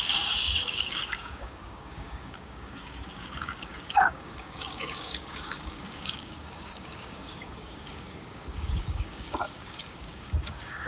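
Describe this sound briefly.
Water from a garden hose, trickling and dripping.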